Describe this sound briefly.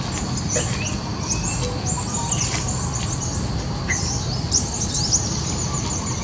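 Many small birds chirping, short quick rising calls overlapping one another, over a steady low rumble, with a few sharp clicks.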